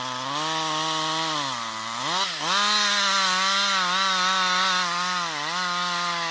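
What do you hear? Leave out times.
Husqvarna 560XP two-stroke chainsaw at full throttle cutting through a conifer trunk, its pitch dipping repeatedly as the chain loads in the wood.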